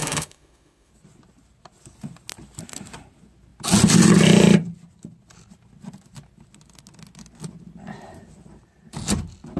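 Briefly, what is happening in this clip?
Cordless electric ratchet running in two short bursts.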